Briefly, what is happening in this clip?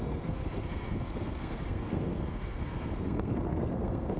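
A vehicle driving up a dirt mountain road: a steady, loud low rumble of engine and road noise.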